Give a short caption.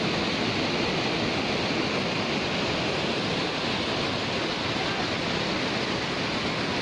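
Waterfall cascading over rock ledges: a steady rush of falling water.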